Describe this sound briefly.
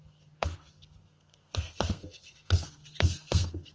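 Punches from 16 oz boxing gloves landing on a stack of rubber tires: sharp thuds in quick combinations of two to several hits.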